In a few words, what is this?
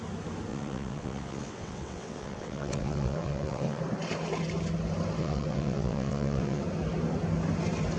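engine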